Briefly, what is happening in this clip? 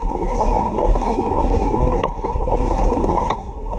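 A bicycle ridden along a concrete sidewalk, heard through a camera mounted on the bike: a steady rumble with many small rattles and clicks from the bike.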